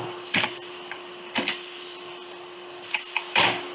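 A few scattered single clicks from the computer desk, about four in all and each brief and separate, as at a keyboard or mouse during coding. A faint steady hum sits underneath.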